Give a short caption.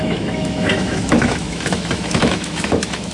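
Volvo 140 excavator's diesel engine running steadily under the crackle and snap of branches and brush breaking as the machine tears down trees.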